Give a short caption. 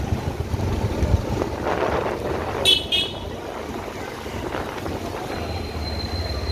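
A two-wheeler's engine running steadily with road noise as it rides along wet streets.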